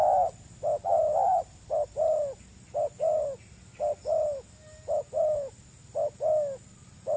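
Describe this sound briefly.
Spotted doves cooing.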